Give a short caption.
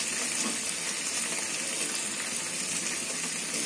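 Tilapia fish fingers sizzling steadily in oil on a flat griddle, with a metal spoon scraping the pan and giving a few sharp taps as the pieces are turned.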